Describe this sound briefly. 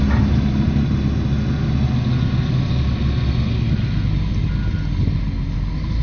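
Large diesel engine of a Hitachi ZW310 wheel loader running under load beside idling dump trucks.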